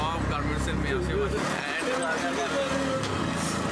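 A man talking over the low rumble of a bus cabin; the rumble drops away about one and a half seconds in while the talking goes on.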